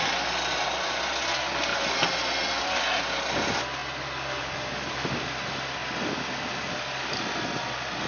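Engine of a Bobcat skid-steer loader running steadily. The sound changes abruptly about three and a half seconds in.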